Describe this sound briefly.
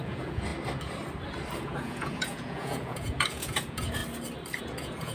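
Eating ramen noodle soup: chopsticks clicking and scraping against bowls.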